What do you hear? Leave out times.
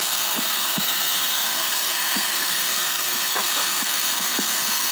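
Portable carpet extractor running steadily as its hand tool sprays and sucks water back up through the carpet, a steady hiss.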